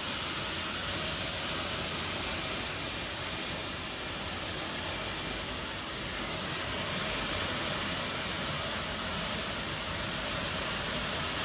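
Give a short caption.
Boeing 757 jet engines running at taxi power: a loud steady hiss with a high whine.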